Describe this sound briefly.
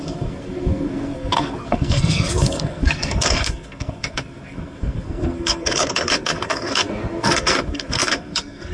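Small hard plastic parts of a model tank kit clicking and clattering as they are handled, pressed together and set down on a desk, with runs of quick clicks.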